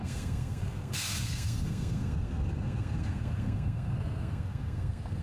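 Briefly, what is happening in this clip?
Highway traffic passing slowly, a steady low rumble of engines and tyres.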